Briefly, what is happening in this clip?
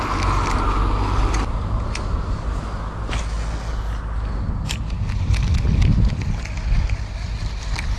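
Road traffic passing close by.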